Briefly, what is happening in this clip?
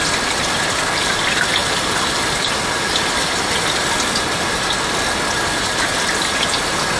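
Kitchen tap running steadily into the sink, with a few faint clicks of handling.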